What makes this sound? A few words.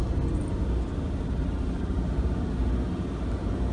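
car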